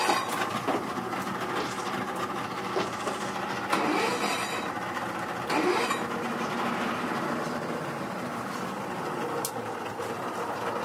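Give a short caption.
Twin Yamaha 200 outboard motors running at low speed with a steady engine drone.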